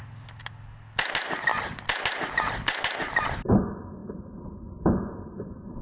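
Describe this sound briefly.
AR-15 rifle with a standard A2 flash hider firing a string of shots.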